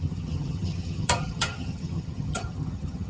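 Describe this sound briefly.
Firewood burning in a Soomloom MECA mini wood stove, crackling with sparse, irregular sharp snaps and ticks, a handful of them louder than the rest, over a faint low steady noise.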